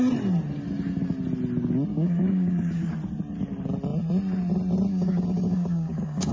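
Snowmobile engine idling close by, blipped up in revs several times, each blip rising and falling quickly in pitch. Near the end comes a fast rattle of about seven clicks a second.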